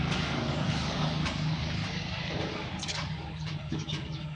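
Steady low engine hum from a motor vehicle, with a louder rush of noise over the first two to three seconds and a few sharp clicks around three seconds in.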